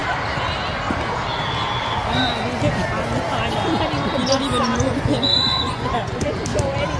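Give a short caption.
Volleyball hall ambience: thuds of volleyballs being hit and bouncing over a steady babble of many voices, with short high squeaks scattered through.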